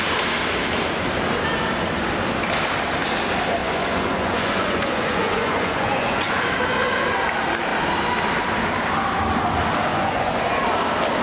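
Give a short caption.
Ice hockey game sound in a near-empty rink: a steady wash of rink noise under scattered short shouts and calls from players, with a few sharp knocks along the way.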